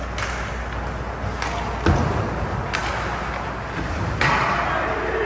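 Ice hockey play heard in a rink: several sharp clacks of sticks and puck, a heavy thud about two seconds in, and a brief scraping hiss near the end, over a steady low hum.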